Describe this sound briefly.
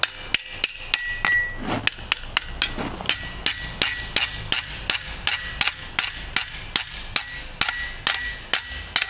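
Hand hammer striking red-hot lawnmower-blade steel on an anvil to straighten it.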